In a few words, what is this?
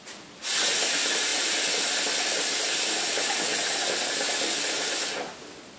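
hookah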